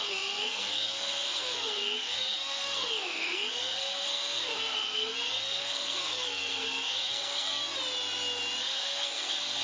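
Electric carpet shearing machine running at full speed with a high motor whine, its pitch dipping and recovering every second or two as it is pushed and wiggled through the carpet pile, digging into the carpet.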